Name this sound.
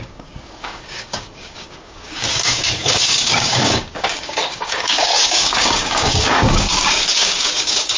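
clatter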